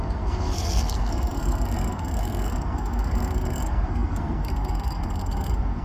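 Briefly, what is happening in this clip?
Wind buffeting the microphone over water lapping at the lake's edge, with a few faint, irregular ticks from the carp reel's drag while a hooked fish is being played.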